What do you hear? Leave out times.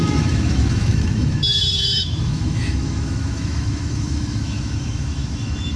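A group of motorcycles riding past, their engines running together.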